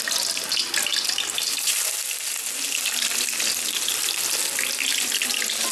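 Whole fish sizzling in hot oil in a wok: a steady crackle with many quick pops.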